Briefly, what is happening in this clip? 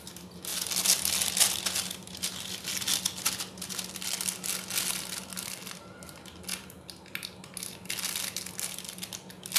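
Disposable plastic piping bag crinkling and rustling as it is handled, in irregular bursts.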